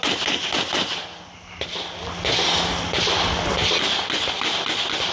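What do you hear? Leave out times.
Rapid pistol shots from a 9mm Canik METE SFT Pro competition pistol, fired in quick pairs and short strings with brief pauses between them as the shooter moves through a stage.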